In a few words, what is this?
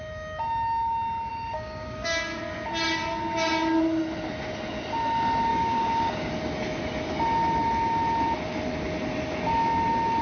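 crossing alarm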